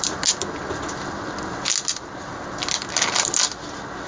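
Kitchen knife cutting through a block of atsuage (thick deep-fried tofu) held in its plastic wrapper, giving irregular short crackles in scattered clusters.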